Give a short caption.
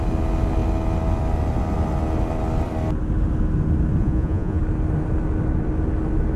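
TVS Apache 160 2V single-cylinder engine held steady near top speed at about 126 km/h, a steady high engine note with wind rush.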